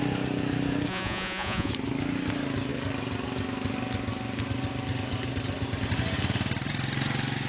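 Motorcycle engine running at low speed close by, a steady pulsing note whose pitch shifts slightly about a second and one and a half seconds in.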